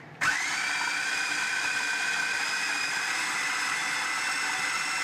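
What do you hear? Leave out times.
Electric food processor motor running at speed, grinding beef mince with onion, green chillies and spices into kabab mixture.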